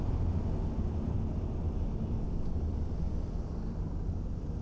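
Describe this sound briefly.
Car driving on a city street.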